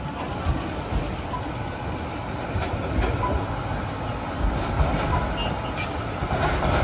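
Melbourne city tram running along street track: a low rumble of steel wheels on rail, with several sharp clunks and knocks as it rolls over the rails.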